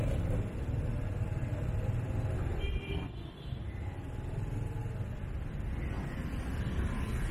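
Dense city street traffic: a steady low rumble of motorbike and car engines close around, with a short horn toot about two and a half seconds in.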